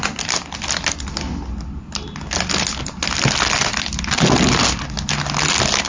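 Plastic cookie-pack wrappers crinkling as the packs are picked up and moved. The crackle is sparse at first and gets busier from about halfway through.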